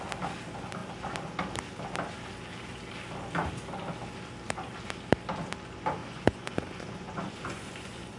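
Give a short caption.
Chopped bacon sizzling as it fries in a frying pan over a gas flame. A utensil scrapes and taps the pan as it is stirred, with many sharp clicks scattered through the frying hiss.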